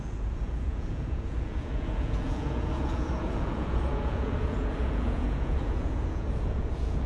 sounds of trains traffic passing on various layers. entrance to the Deutsche Bahn factory premises.
(tech: Olympus LS5 + Primo EM172 binaural)
Cologne, Germany, 14 May 2012